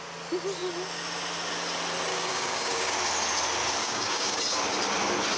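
A vehicle passing by: a rushing noise that builds over several seconds, is loudest near the end, then fades.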